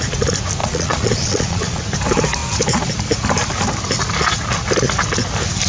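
Close-up macaques grooming and a baby nursing: irregular soft clicks, scuffs and small animal noises, several a second, over a low steady rumble.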